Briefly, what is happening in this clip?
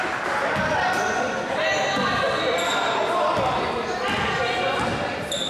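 Basketball being dribbled on a hardwood gym court amid indistinct shouting and calling voices from players and spectators, echoing in the gym.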